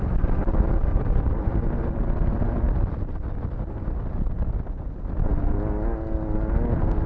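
Off-road racing special's engine heard from inside the cockpit at speed over a dirt track, over a heavy rumble of chassis and road noise. The engine note is clear at first, sinks into the rumble in the middle and climbs again from about five and a half seconds in.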